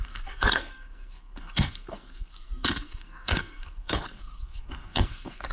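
Pickaxe striking hard, stony ground while digging a trench, about six sharp blows at uneven intervals of roughly a second.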